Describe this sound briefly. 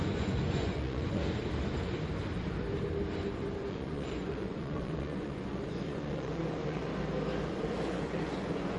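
Toei Oedo Line linear-motor subway train pulling into an underground platform and braking to a stop: a continuous rumble of wheels and running gear with a motor whine whose pitch shifts as it slows.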